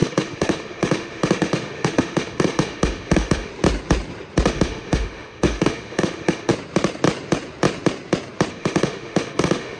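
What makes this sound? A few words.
fireworks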